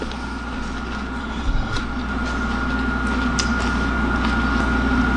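Chewing of bites of a Power Crunch chocolate wafer protein bar, with scattered small crunches and clicks over a faint steady hum.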